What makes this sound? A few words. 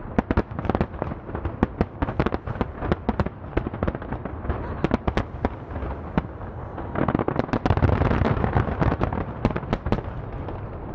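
fireworks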